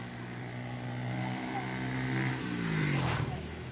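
A motor vehicle passes close by. Its engine note grows steadily louder, is loudest about three seconds in, and drops in pitch as it goes past.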